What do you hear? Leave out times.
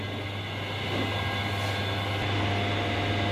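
Belt-driven lathe running with a steady hum.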